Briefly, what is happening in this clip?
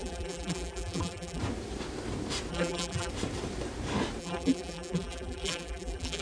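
A hand tool scraping and rasping at the edge of an outlet hole in a wall, enlarging it to fit a plastic electrical box.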